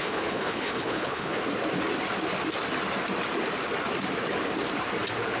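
A steady wash of running water, with a few short, sharp eating noises on top as noodles are eaten with chopsticks from a plastic plate.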